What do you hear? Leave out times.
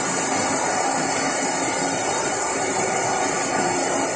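Sawmill machinery running with a loud, steady noise.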